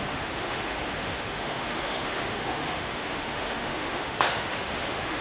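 Steady hiss of light rain falling on the foliage, with faint short high chirps of small birds in the background. One sharp tap stands out a little after halfway.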